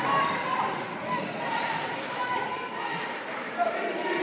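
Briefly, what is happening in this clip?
Girls' basketball game in a gym.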